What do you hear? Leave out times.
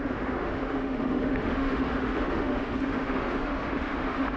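2020 Trek Fuel EX 5 mountain bike rolling along a dirt singletrack at about 10 mph: steady tyre and trail noise mixed with wind on the microphone, with a steady low hum throughout.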